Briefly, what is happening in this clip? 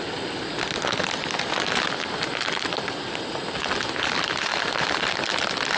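Rain dripping steadily off a camping tarp with birds chirping faintly.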